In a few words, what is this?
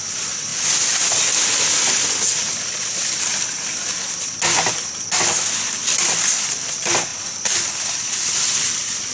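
wood chopping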